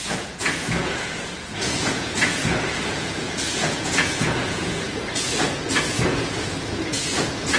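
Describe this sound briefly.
Automatic vertical pouch packing machine running a continuous bagging cycle.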